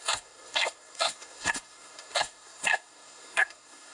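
Johnson 40 HP outboard lower-unit shift rod squeaking as it is twisted by hand. There are short squeaks, about two a second, each one bending in pitch, one for each twist as the rod is screwed in until it stops.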